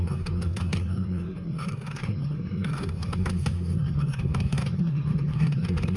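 Kitchen knife paring the skin off a raw apple: a quick, irregular run of small crisp scrapes and clicks as the blade cuts under the peel, over a steady low hum.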